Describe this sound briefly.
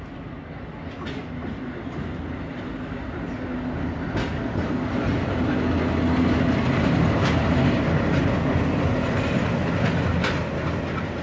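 Blue passenger coaches of an Indian Railways train rolling past at close range.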